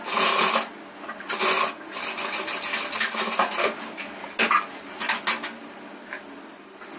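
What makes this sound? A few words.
sewing machine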